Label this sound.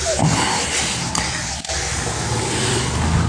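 whiteboard eraser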